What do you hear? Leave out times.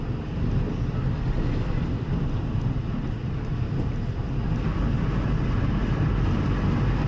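Engine drone and tyre noise from inside a moving road vehicle.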